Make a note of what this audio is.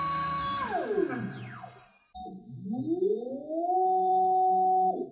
Sound effects > Other mechanisms, engines, machines
Motors Linear Actuator Medium Sized
The sound of a medium sized linear actuator from a resin 3D printer. This screw shaped mechanism pushes a roughly face sized platform up and down. The first sound of each cycle is retracting and the second sound is it extending. This sound contains two versions. The “dirty version” has accurate reverb and harmonization with the inside of the plastic casing of the machine. The “clean version” has most extraneous sounds excised, allowing for easier audio mixing with other sounds at the cost of sounding muffled on its own.